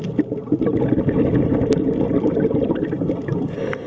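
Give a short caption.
Underwater ambience.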